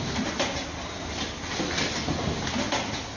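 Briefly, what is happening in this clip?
Automatic card hot stamping machine running.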